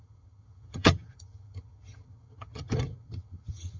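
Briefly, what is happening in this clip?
Plastic centre console of a Mercedes GLK: small clicks as the storage tray is set into the bin.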